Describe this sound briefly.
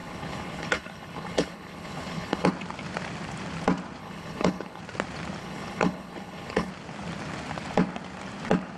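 Hatchet chopping into a felled pine log.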